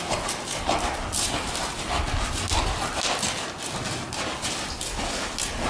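Horse's hooves striking sand arena footing under a rider, an irregular run of soft strikes and sharp crunches.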